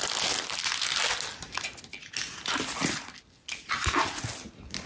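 Plastic crinkling as a diamond painting canvas with its plastic cover film is handled and slid across a stone countertop, densest in the first second and a half, then a few softer rustles and a soft bump about four seconds in.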